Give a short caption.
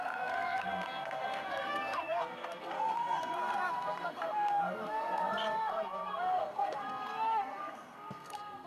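Many overlapping voices of a small outdoor crowd of football spectators talking and calling out.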